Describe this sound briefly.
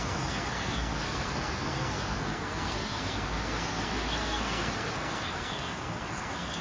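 Outdoor park ambience: a steady low rumble with faint bird calls now and then.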